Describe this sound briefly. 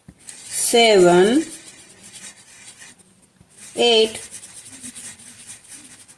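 Felt-tip sketch pen rubbing and scribbling on paper as small circles are coloured in, a soft scratchy sound in the gaps between spoken numbers.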